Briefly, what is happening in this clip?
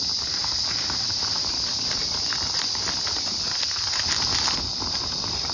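A steady high-pitched drone of summer insects runs throughout.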